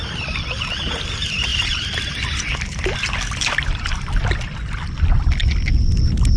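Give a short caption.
Water sloshing and lapping around a small fishing boat.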